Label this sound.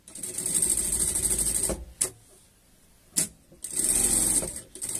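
sewing machine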